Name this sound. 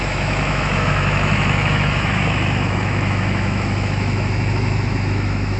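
tractor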